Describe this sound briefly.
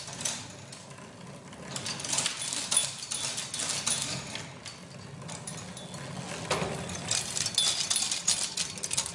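Kinetic sound machine with a large spinning metal disc, worked by a hand wheel: a dense, rapid metallic clicking and clinking with a high ringing tone now and then.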